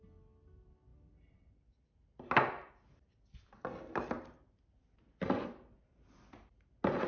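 Small wooden offcut blocks set down and shifted on a hard shelf: a series of about seven irregular wooden knocks with short scrapes. The first knock is the loudest.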